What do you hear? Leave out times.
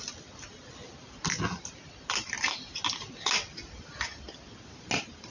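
Slime being squeezed and kneaded by hand, giving irregular sticky clicks and pops.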